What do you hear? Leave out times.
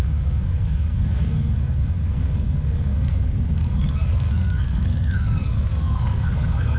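Steady low rumble of the highway traffic and the column of motorcycles passing below.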